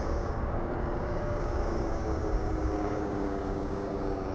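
Super73 electric fatbike under way: a steady hum from the motor and fat tyres that sinks slightly in pitch as the bike slows a little, over a low wind rumble on the microphone.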